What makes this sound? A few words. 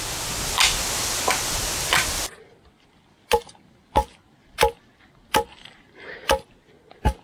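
machete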